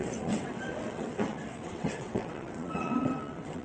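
Empty freight container flat wagons rolling past close by, with a steady rumble of wheels on rail and irregular clattering knocks as they pass over rail joints.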